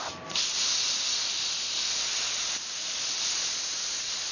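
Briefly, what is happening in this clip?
Hypertherm Powermax45 plasma cutter arc hissing steadily as it gouges the heads off steel frame rivets at about 30 amps in expanded metal mode.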